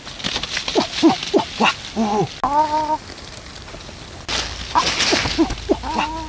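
Hen clucking and squawking in a series of short calls, with a burst of rustling about four and a half seconds in.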